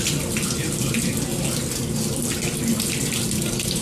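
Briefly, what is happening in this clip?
Commercial front-load washing machines running: steady splashing and running water over a constant machine hum.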